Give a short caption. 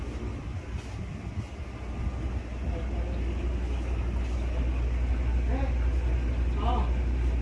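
Steady low background rumble with faint, distant voices.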